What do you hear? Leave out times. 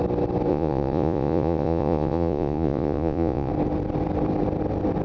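Honda ATC all-terrain vehicle engine running at a steady speed while riding across the ice.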